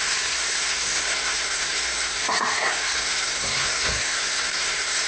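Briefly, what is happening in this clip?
Seared chicken breasts with freshly added chopped carrots and celery sizzling steadily in a frying pan on the stove.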